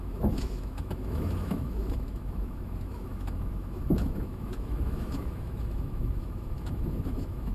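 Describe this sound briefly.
Steady low rumble of a vehicle driving slowly on gravel, heard from inside the cabin.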